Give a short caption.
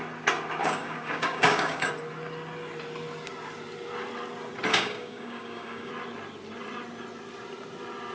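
Long-reach excavator's engine running steadily.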